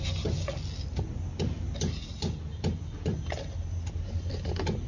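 Pestle pounding field crabs in a mortar: dull, even thuds about two to three a second, over a steady low hum.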